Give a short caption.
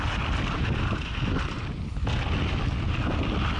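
Yeti SB6 full-suspension mountain bike riding fast down a dirt singletrack: wind buffeting the camera microphone over knobby tyres rolling on dirt, with frequent small clicks and rattles from the bike over bumps.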